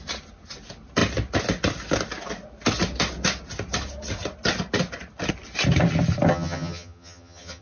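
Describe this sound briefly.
A deck of tarot cards being shuffled by hand: rapid flicking and rustling of the cards in several runs, broken by short pauses.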